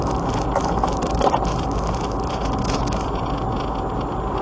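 Steady engine and tyre noise of a car driving along a road, with a few faint clicks about a second in.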